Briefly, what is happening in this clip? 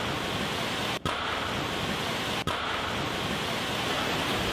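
Molten iron struck with a shovel and thrown into a shower of sparks.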